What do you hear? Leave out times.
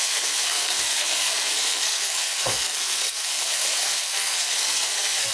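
Chunks of pork sizzling steadily on a hot tabletop Korean barbecue grill plate, with a couple of faint clicks.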